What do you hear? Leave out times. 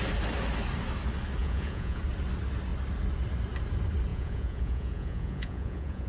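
Inside a moving vehicle's cabin: steady low engine and road rumble while driving slowly.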